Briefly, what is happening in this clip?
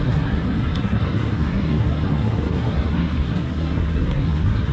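Steady outdoor background rumble.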